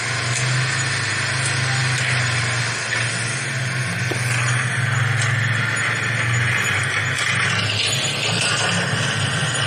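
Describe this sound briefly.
Toy remote-control excavator driving on its tracks over gravelly ground.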